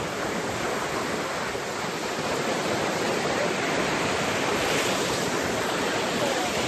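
Sea surf: small waves breaking and washing up a sandy beach in a steady rush that swells slightly about four and a half seconds in.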